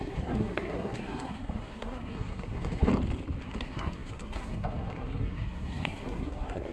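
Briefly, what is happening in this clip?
Trek Remedy mountain bike descending a dirt trail.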